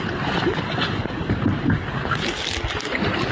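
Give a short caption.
Field sound aboard an inflatable rescue boat on floodwater: wind buffeting the microphone.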